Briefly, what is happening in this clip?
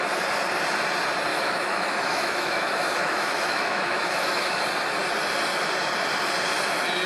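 MAPP gas hand torch burning with a steady hiss, its flame aimed into a small firebrick forge to bring an O1 tool-steel drill rod up to forging heat.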